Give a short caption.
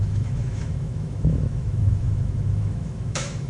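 Eggshells being cracked and handled over a glass cup: a few sharp cracks and small taps.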